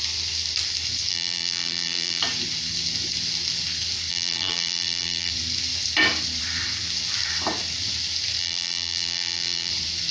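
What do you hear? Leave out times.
Fritters shallow-frying in oil in a cavity pan.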